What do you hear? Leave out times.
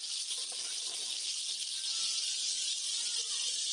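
Stuffed squid sizzling on a hot grill pan.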